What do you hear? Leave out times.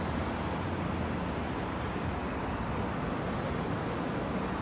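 Steady road traffic noise from a busy multi-lane city road, cars and buses passing in a continuous wash of engine and tyre noise.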